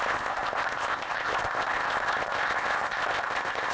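A crowd applauding: dense, steady clapping that breaks out in full at once and keeps going.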